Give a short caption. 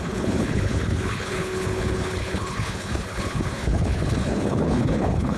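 Stump grinder's engine running steadily.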